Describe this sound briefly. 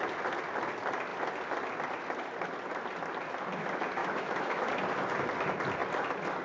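An audience applauding, a long steady round of clapping that begins at the close of an acceptance speech.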